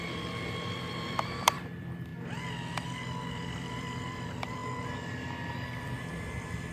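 Small electric motors of radio-controlled toy speedboats whining steadily. The whine cuts out for a moment right after two sharp clicks about one and a half seconds in, then rises back, with a couple more faint clicks later.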